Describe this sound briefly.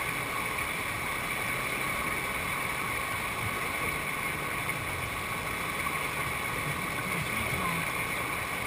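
Steady rush of whitewater pouring over a rock ledge into a river hole, heard close at the water's edge.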